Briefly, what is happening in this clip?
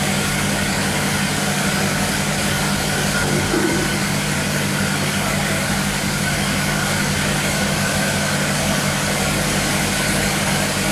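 Handheld hair dryer running steadily, a rush of blown air over a low motor hum, while it dries long hair.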